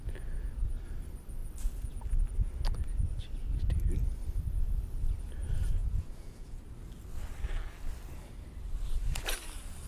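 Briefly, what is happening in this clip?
Wind buffeting the microphone in an uneven low rumble, with about half a dozen sharp clicks scattered through it.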